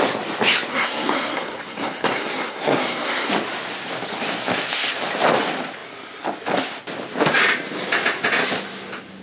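Bedsheets and blanket rustling, with scattered soft knocks, as they are tugged and smoothed while a bed is made. A louder short rush of noise comes near the end.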